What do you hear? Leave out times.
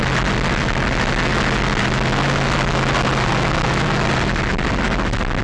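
Monster truck engine running loud inside the cab as the truck drives over a dirt track, its note dropping and rising a few times.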